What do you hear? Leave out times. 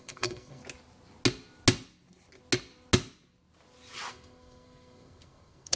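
Sharp knocks in irregular clusters, several strokes at a time with short pauses between: a hammer striking a hand impact driver to run down and tighten the crankcase screws.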